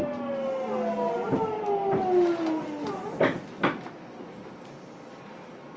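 Hitachi GTO-thyristor VVVF inverter of a Fukuoka City Subway 2000 series train whining in several tones that fall steadily in pitch as the train brakes, fading out about two and a half seconds in. Two sharp knocks follow a few tenths of a second apart as the train comes to a stop, leaving a low steady hum inside the car.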